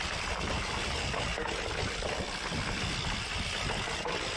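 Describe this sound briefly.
Mountain bike running down a dirt singletrack trail: steady tyre and wind noise on the action-camera microphone, broken by sharp knocks and rattles from the bike over bumps, a handful of them standing out.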